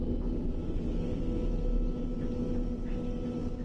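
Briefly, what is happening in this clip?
Crane machinery running with a loud, steady low drone and a steady hum on top.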